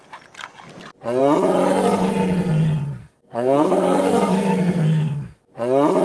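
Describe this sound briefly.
Loud animal calls.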